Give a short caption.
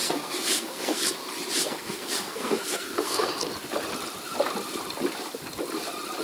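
Choppy water lapping and slapping against the hull of a small fishing boat, with many small irregular splashes and knocks and a light wind.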